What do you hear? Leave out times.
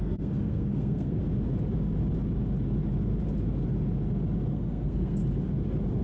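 Airliner cabin noise during the climb after takeoff: the steady, even rush of jet engines and airflow, heaviest in the low end, with a constant low hum.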